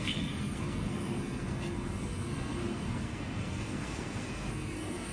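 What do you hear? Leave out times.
Steady city street traffic: cars and motorcycles passing with a continuous engine and tyre hum.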